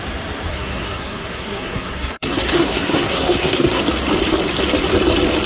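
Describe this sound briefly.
Steady rain falling.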